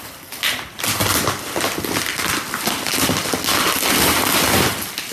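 A yellow paper mailer envelope being torn open and crinkled by hand: a run of crackling paper rustles, loudest about three and a half seconds in.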